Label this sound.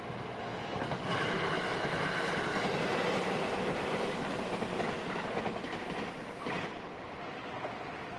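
train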